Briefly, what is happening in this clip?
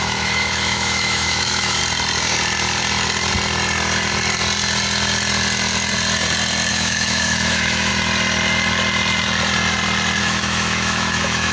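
A steady mechanical drone with a low hum, like an engine running at a constant speed.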